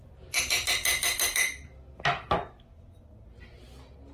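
A metal spoon clinks rapidly against a glass mixing bowl, about ten quick ringing strikes in just over a second, then two more knocks about half a second later.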